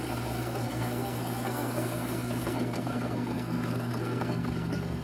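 Drill press running with its bit boring through a steel plate: a steady motor hum under the noise of the cut.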